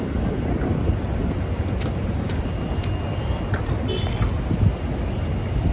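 City street traffic: a steady low rumble of cars, with wind buffeting the microphone. A few faint clicks and a brief faint high tone come partway through.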